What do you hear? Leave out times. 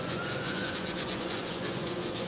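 Paintbrush scrubbing paint over the textured surface of a rubber mat: a faint, steady scratching rub.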